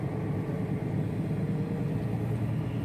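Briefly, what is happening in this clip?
Airport apron bus driving, heard from inside the passenger cabin as a steady low rumble of engine and road noise.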